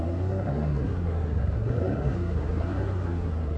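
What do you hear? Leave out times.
Can-Am Renegade XMR 1000 ATV's V-twin engine revving up and easing off again and again, at high revs throughout, as it churns through flooded mud.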